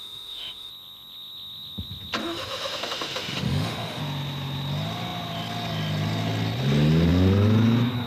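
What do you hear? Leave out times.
Small car engine starting and pulling away, the engine note rising in pitch in a few steps as it accelerates.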